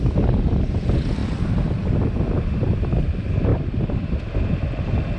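Wind buffeting a helmet-mounted camera microphone on a moving scooter: a heavy, fluttering low rumble of rushing air.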